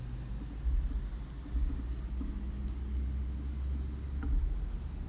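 Motorcycle engine idling: a steady low rumble that gets heavier about a second in.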